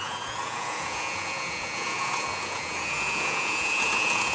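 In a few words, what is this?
hand mixer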